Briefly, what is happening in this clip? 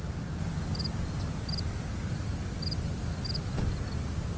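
Outdoor ambience.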